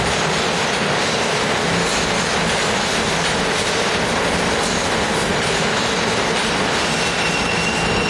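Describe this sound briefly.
Stainless-steel New York City subway train running past the platform, a steady noise of wheels on rails.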